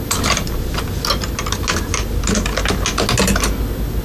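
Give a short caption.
Typing on a computer keyboard: faint key clicks in several short runs with brief pauses between them.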